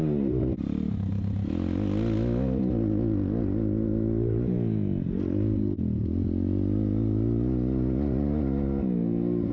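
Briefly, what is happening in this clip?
Thumpstar pit bike's single-cylinder four-stroke engine being ridden hard, revving up and easing off again and again.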